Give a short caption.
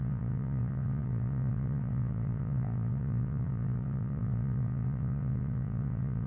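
An engine idling steadily: a constant low drone that holds one speed, with no revving.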